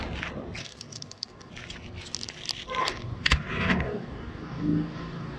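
Small scattered clicks, taps and light rattles of handling as metal multimeter probe tips are set down on a TV circuit board's contact pads, thickest between about a half and three and a half seconds in. A faint steady low hum underneath in the later part.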